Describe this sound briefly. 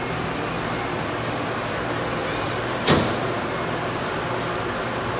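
Steady hum of shrink-wrap packaging machinery running.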